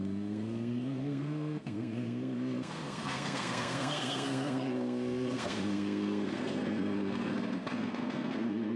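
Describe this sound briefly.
Ford Fiesta rally car at full stage speed, its engine revving hard and climbing through the gears. The pitch rises and drops again and again with each shift and lift, over several separate passes.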